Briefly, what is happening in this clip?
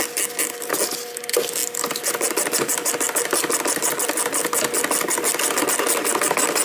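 Hand ratcheting screwdriver with a socket bit clicking as it turns fasteners into a plastic bumper panel.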